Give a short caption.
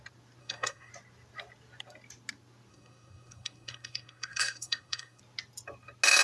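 Hard plastic parts of a toy train engine clicking and tapping as they are handled and taken apart, in scattered irregular ticks.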